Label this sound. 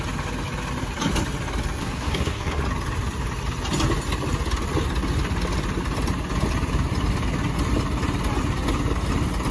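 tractor engine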